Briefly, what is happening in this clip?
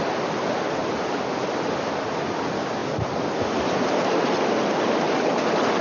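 A swollen river rushing over rocks in whitewater cascades, making a steady, full rush of water. The river is running high with winter rain.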